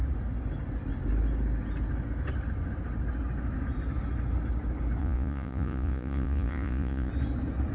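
Steady low outdoor rumble, with a few faint high chirps about three and a half seconds in.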